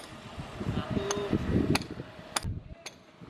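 Construction workers hammering by hand, a steady run of sharp strikes a little under two a second, with workers' voices in the background.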